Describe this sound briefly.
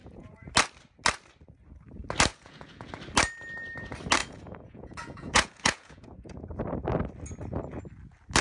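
Pistol fired about a dozen times in uneven groups of one and two shots.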